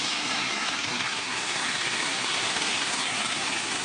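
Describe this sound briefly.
Surf breaking in a steady rush of wave noise, mixed with the running engines of small fishing boats pushing out through the waves.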